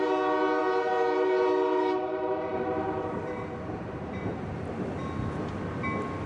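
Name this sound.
train horn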